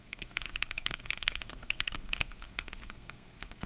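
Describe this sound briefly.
Fast typing on a 60% mechanical keyboard in an acrylic case, fitted with thick PBT cherry-profile keycaps: a dense run of key clacks that continues with a few brief pauses.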